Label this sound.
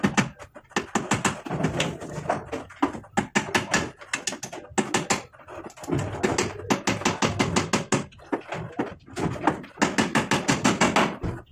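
hammer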